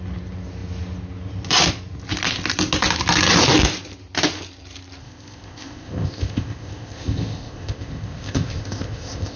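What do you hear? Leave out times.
Cardboard shipping box being torn open.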